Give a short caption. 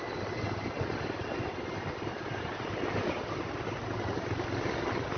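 Road noise from a moving vehicle: a steady rush of wind on the microphone over engine and tyre noise.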